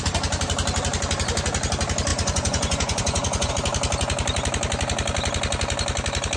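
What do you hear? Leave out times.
Single-cylinder diesel engine of an 8 hp water pump set running steadily with a fast, even firing beat.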